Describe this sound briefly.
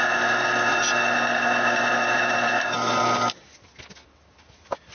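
Drill press motor running steadily while a thin bit drills a centring hole in steel plate.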